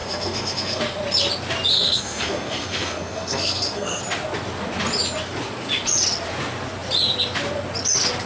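Caged northern cardinal giving short, high chip notes scattered irregularly, with its wings fluttering as it moves about the cage.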